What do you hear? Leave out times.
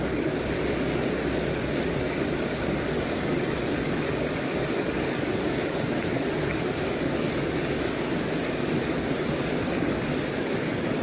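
Steady rush of a river's running water.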